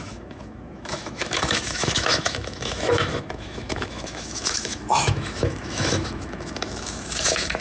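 A Yu-Gi-Oh booster pack's foil wrapper being torn open and crinkled by hand: short spurts of sharp crackling and tearing that begin about a second in and are loudest near the end.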